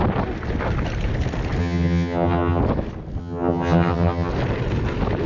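Wind buffeting the microphone of a mountain biker's camera during a trail ride: a loud, steady rushing rumble that dips briefly about three seconds in.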